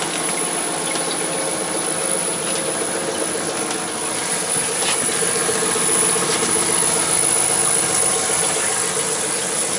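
Belt-driven refrigeration compressor of a home-built chiller running steadily: a continuous hum with a high whine and a hiss over it, a little louder in the second half.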